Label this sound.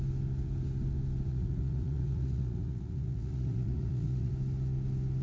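outboard motor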